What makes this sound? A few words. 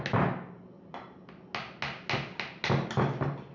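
cake server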